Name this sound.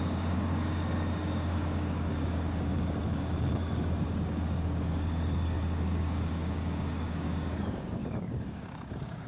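diesel engine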